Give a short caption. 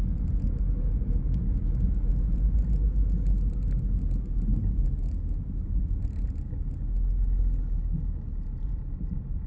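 Car driving.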